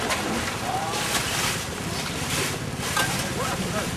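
A metal shovel scooping and scraping soil out of burlap sacks, in several hissy scraping spells, over steady wind noise on the microphone. A sharp knock about three seconds in is the loudest sound.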